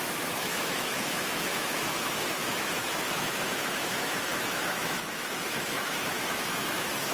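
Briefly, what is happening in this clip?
Plasma cutting torch on a CNC table running a cut through metal plate: a loud, steady hiss of the arc and its compressed-air jet, with a few brief dips along the way.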